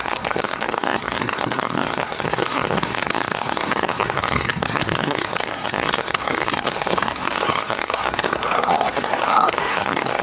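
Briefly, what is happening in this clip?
Wind buffeting the camera microphone, a steady rough crackle, with faint shouts from players and spectators in the distance.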